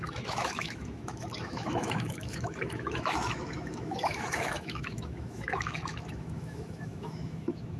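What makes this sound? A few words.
kayak paddle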